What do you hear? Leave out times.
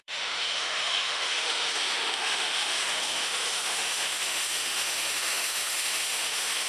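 De Havilland Canada Dash 8 twin-turboprop passing low overhead on final approach, gear down. Its engines and propellers make a loud steady rush with a sweeping, phasing hiss as it goes over.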